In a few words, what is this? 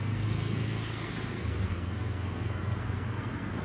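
diesel railcar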